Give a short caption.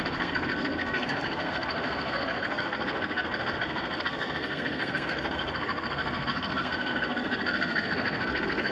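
Garden-railway model train running on outdoor track, heard from a microphone riding on one of its wagons: a steady rattle of wheels over the rails with a constant whine from the locomotive's motor and gears.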